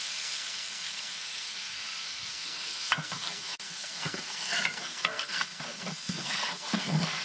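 Duck meat and masala sizzling as it fries in oil in a large metal pot. From about three seconds in, a long-handled ladle stirs it, scraping and knocking irregularly against the pot.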